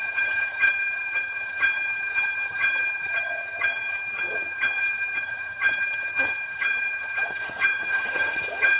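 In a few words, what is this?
crossing bell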